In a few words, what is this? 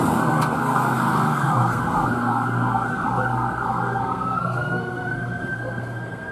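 siren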